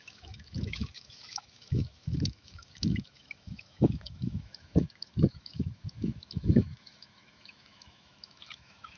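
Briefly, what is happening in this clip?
Shallow water splashing and dripping as a net fish trap full of fish is handled in it.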